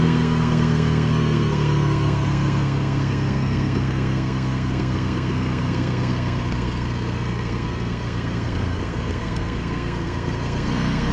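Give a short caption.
KTM 1290 Super Duke R's V-twin engine running on the move inside a road tunnel.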